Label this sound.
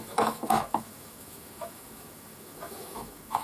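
wooden drawer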